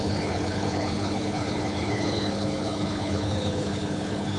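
Steady machine hum with several steady tones, unchanging throughout.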